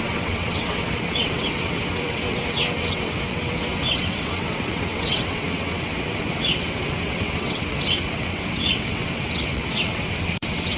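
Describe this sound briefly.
A chorus of cicadas singing in a steady, unbroken high-pitched buzz, with short high chirps scattered through it.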